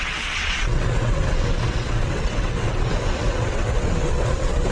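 A loud hiss for about the first second, then the steady mechanical rumble of a large vehicle moving through a tunnel, with faint wavering tones above it.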